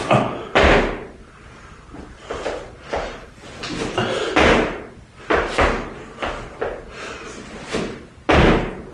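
Seated jumps off a weight bench: repeated thuds as the feet land on the gym floor and the body sits back down onto the bench, the three loudest about four seconds apart, with softer knocks and shuffles between.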